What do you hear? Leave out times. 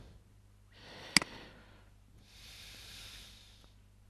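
A man breathing close to the microphone, four soft breaths in and out.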